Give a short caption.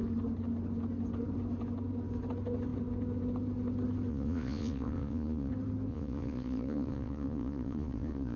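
Car engine and road noise heard from inside the moving car: a steady hum whose note rises slowly as the car gathers speed.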